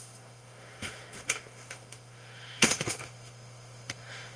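Scattered clicks and knocks of an aluminium telescope tripod's legs and leg clamps being handled and set, with a louder short clatter about three seconds in.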